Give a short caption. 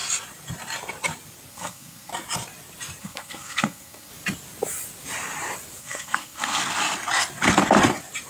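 Cardboard egg-crate flats rustling and scraping as they are handled and lifted in a plastic breeding bin, with scattered light clicks and knocks.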